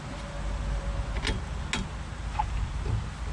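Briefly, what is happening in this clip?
Plastic air cleaner housing and its metal intake tube being handled and worked onto a mower engine's intake: irregular sharp clicks and knocks, about eight of them, over a low rumble.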